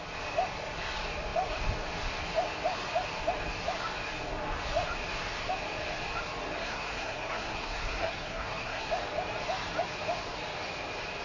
came across this small concrete building with a intense sound of flowing water. recorded at the door of the building.